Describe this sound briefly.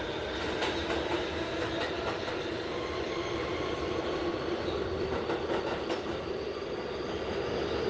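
Inside an R211 subway car as the train pulls out of a station: the propulsion whine climbs steadily in pitch while the train accelerates, over a constant running rumble. Later, bursts of sharp clicking come from the wheels passing over rail joints.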